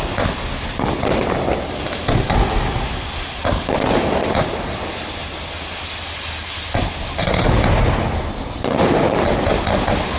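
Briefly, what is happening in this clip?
Aerial firework shells bursting one after another, sharp bangs each trailing off in a rumbling echo.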